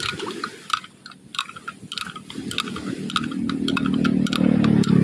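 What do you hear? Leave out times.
A metal spoon stirring in a glass measuring jug, clinking against the glass in many quick light ticks.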